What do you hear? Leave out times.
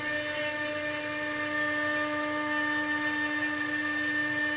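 CNC router spindle whining at a steady pitch while its small carving bit mills a circular relief into a wood panel, over the noise of the bit cutting the wood.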